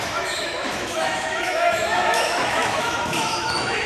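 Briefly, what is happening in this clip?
Basketball game play on a hardwood gym floor: a ball bouncing with repeated sharp knocks, mixed with voices from players and spectators, all echoing in the gymnasium.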